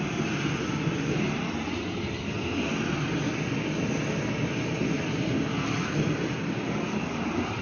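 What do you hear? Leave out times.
Hose-fed gas roofing torch burning with a steady rushing flame noise that swells and eases a little as it is swept. It is heating APP modified-bitumen waterproofing membrane to weld it down onto the roof.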